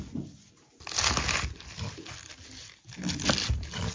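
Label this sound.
rustling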